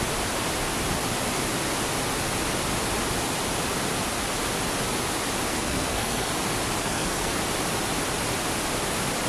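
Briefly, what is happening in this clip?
Låtefoss twin waterfall pouring onto rocks: a steady, loud rush of falling water, spread evenly from deep to high.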